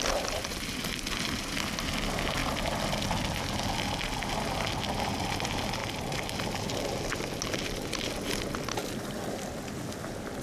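Mountain bike rolling over a gravel track: knobby tyres crunching and crackling on loose stones, with a few sharper clicks and rattles from the bike. It goes a little quieter near the end.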